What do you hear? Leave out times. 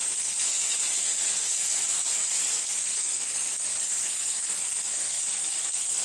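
Steady rain falling: a dense, even hiss with faint scattered drop ticks, holding at the same strength throughout.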